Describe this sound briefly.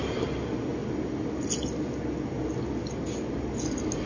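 Lime halves squeezed by hand over a bowl: soft wet squishing with a few short sharp clicks, over a steady low background hum.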